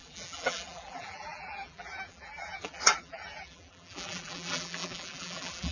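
A chicken clucking in a run of short calls, with two sharp knocks, the louder one about two and a half seconds in, and rustling near the end as a sack is handled.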